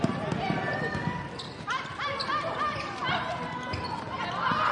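Court sound of an indoor handball match: the ball bouncing on the hall floor and players' shoes squeaking in short chirps, with voices in the hall.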